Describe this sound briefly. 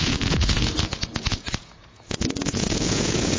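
Thousands of pop-pop snappers (bang snaps) going off as they hit the ground, a dense rapid crackle of small sharp pops like machine-gun fire.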